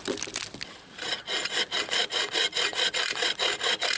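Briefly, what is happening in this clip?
A few sharp knocks.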